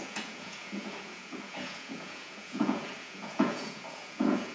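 Footsteps on a wooden stage floor: soft shuffles early on, then four heavy steps at a walking pace in the second half.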